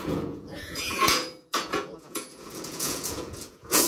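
Steel reinforcing bars clanking and rattling against each other as a bundle is dragged by hand over a truck's side rail, with several ringing metallic clanks, the loudest about a second in and near the end.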